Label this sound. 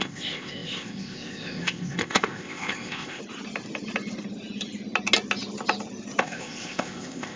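screwdriver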